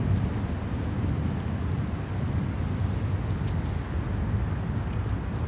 new highway tunnel, Istanbul
new highway tunnel that runs several km long. Muharrem convinced the guard to let us walk in 100m